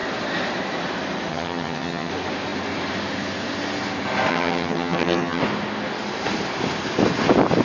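Steady rumble of motor traffic. Near the end, gusts of wind buffet the phone's microphone.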